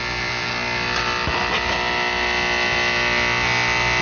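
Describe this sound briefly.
Solenoid vibrator of an American Flyer 771 cattle farm accessory buzzing steadily, shaking the toy cattle along the platform and up the ramp into the stock car, with a few short sharp clacks and rattles.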